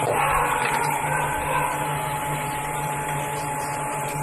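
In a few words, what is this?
hum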